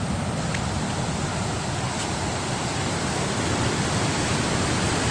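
Sea surf washing steadily over rocks and boulders at the shoreline, a continuous rushing with no separate strokes.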